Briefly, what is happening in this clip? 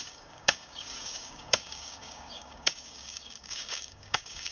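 Machete (itak) chopping leafy branches against a wooden block: about nine sharp chops at irregular intervals, with dry leaves rustling between the strikes.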